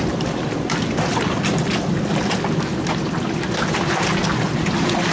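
Fillet knife cutting and scraping along a fish on a wooden cleaning board, with scattered short sharp clicks of the blade on the board, over a steady low hum.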